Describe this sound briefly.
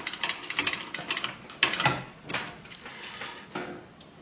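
Cylinder-arm industrial sewing machine stitching leather in short runs of a few stitches at a time, a rapid clatter that stops and starts about a dozen times.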